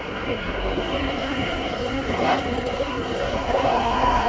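Wood lathe running while a skew chisel cuts a spinning wooden spindle: a steady hiss of the cut, with a brief swell about two and a half seconds in and a buzzing tone building near the end as the cut bites harder.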